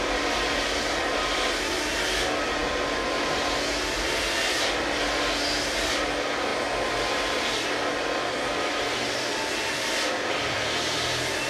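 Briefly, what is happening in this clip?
Handheld hair dryer running steadily, a motor hum under rushing air.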